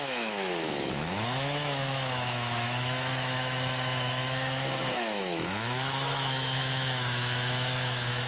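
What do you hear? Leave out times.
Echo CS-670 two-stroke chainsaw running at high revs while cutting into a tree trunk.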